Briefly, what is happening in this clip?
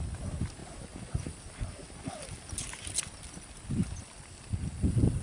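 Horses' hoofbeats on soft arena dirt.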